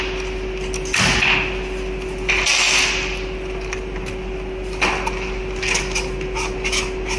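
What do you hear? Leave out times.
Pattern-sewing templates being handled and pressed shut on the machine table.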